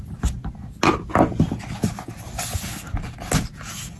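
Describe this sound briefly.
Packaging of a new tablet case being opened by hand: cardboard and paper rustling and tearing, with scattered sharp clicks and taps as the box and case are handled.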